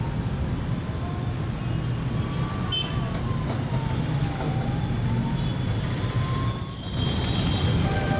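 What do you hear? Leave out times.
Busy city road traffic: the mixed running of autorickshaws, motorcycles, cars and buses.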